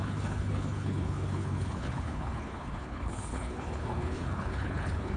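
Steady city road-traffic noise, with a low vehicle hum that fades away about two seconds in.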